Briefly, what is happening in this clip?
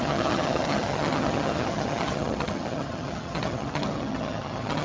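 Freight train's autorack cars rolling past: a steady rumble and rattle of steel wheels on rail, broken by frequent sharp clicks and knocks.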